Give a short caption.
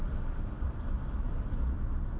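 Car engine and tyre noise heard from inside the cabin while driving: a steady low rumble.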